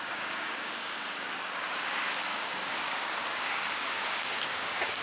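Steady outdoor hiss like wind, growing a little louder about one and a half seconds in, with a few faint scattered ticks.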